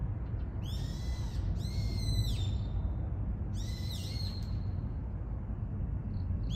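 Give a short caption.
Wild birds calling repeatedly.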